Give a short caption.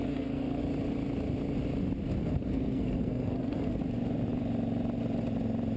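KTM 1190 Adventure R's V-twin engine running under steady throttle as the bike climbs loose gravel, with wind rumble on the helmet microphone.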